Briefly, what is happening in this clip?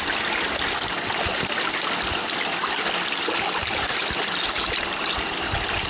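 Shallow stream running over a pebbly bed.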